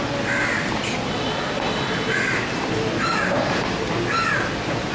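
A crow cawing, four short calls about a second apart.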